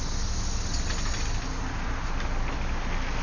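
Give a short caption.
Interior noise of a running city bus: a steady low engine and road rumble.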